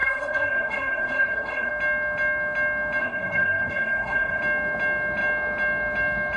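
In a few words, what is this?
crossing bell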